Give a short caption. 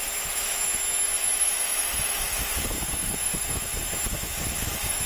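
Bare 240-volt vacuum cleaner motor running flat out: a loud, steady high-pitched whine over rushing fan air.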